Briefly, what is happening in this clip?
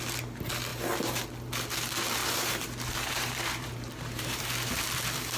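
Tissue paper rustling and crinkling as a wrapped bundle is pulled out and unwrapped by hand.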